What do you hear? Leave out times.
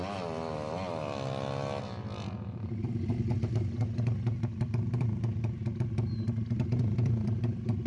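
Drag-racing motorcycle engines revving.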